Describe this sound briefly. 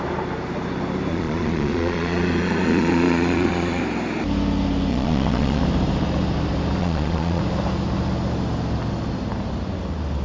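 Mercedes-Benz G-Class engine revving and easing off while the SUV climbs and descends steep dirt slopes, its pitch rising and falling.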